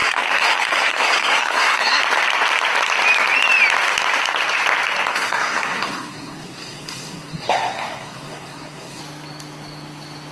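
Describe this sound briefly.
Audience applauding.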